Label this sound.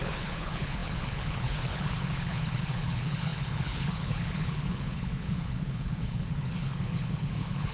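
rocket engine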